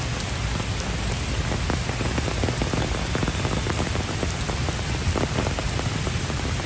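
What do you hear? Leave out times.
Steady rain falling on paved paths, puddles and foliage, with many sharp drop hits close by and a low rumble underneath.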